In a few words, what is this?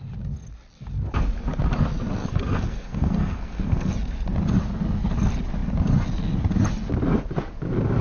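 footsteps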